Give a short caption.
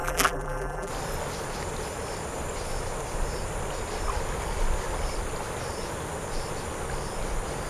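Steady river-bank ambience: a flowing river with a faint, steady high insect buzz.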